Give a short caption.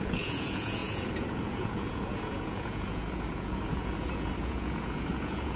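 Steady low engine rumble from boats passing on the water.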